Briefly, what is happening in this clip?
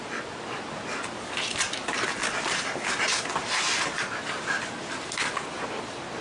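Large dog sniffing and snuffling at the floor mat, with short scratchy clicks and scrapes from paws and the string toy.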